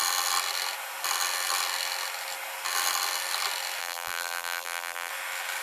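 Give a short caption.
Bowl gouge cutting a spalted beech blank that spins off-centre on a wood lathe.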